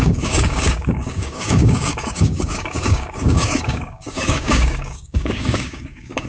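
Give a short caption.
A small paintbrush scrubbing dust off the plastic console trim around a car's gear lever: bristles rubbing and scraping in short, irregular strokes.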